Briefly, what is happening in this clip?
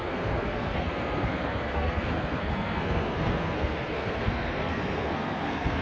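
Fast muddy floodwater rushing and churning: a steady, even wash of noise, with wind buffeting the microphone underneath.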